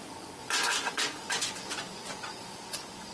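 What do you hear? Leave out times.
Metal overflow dish and metal fittings being handled and set in place on a concrete floor: a series of irregular clinks, knocks and scrapes, with a few denser clatters.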